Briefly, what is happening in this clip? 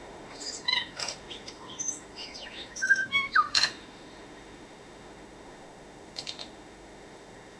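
Tui singing: phrases of sharp clicks, short whistles and quick chiming notes.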